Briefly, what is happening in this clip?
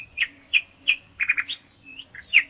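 Bird chirping.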